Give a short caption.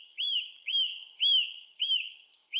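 Eurasian nuthatch singing.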